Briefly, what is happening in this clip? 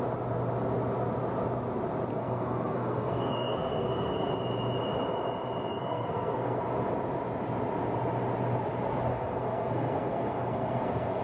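CAF AS-14 metro train running through a tunnel: a steady, loud rumble of wheels on rail and running gear with a low hum underneath.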